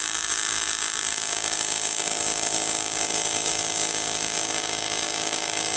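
AC TIG welding arc on cast aluminium, a steady electric buzz that holds even, as a hole in a motorcycle footrest bracket is filled with weld.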